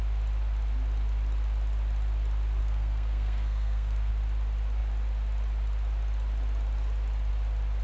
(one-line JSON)
{"title": "Berlin, C/O Photogallery - floor fan", "date": "2011-08-13 07:13:00", "description": "recorded with mics close to the blades of a floor fan in one of the exhibitions rooms", "latitude": "52.53", "longitude": "13.39", "altitude": "41", "timezone": "Europe/Berlin"}